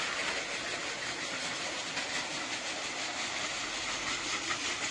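Battery-powered Plarail toy trains running on plastic track: a steady high whir from their small motors and gears, with light clicking of wheels over the track joints.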